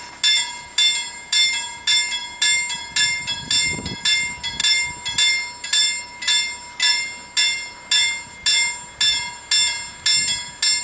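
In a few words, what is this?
crossing bell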